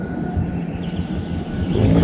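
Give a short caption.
Songbirds chirping and calling repeatedly in the background, with an occasional short whistled note. A few brief low thumps stand out as the loudest sounds.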